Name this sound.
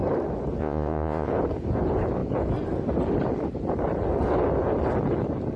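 wind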